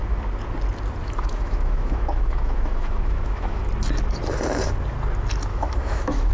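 A person slurping boat noodles and broth from chopsticks, with one loud slurp about four and a half seconds in and small clicks around it, over a steady low rumble.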